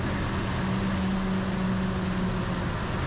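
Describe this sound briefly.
Audi S3's turbocharged 2.0-litre four-cylinder pulling hard in a roll race, heard inside the cabin.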